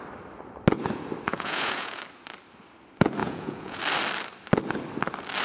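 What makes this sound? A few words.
fireworks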